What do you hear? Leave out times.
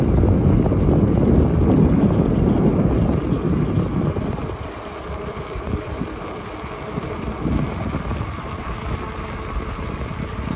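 Wind buffeting the microphone of a camera riding on a moving bicycle.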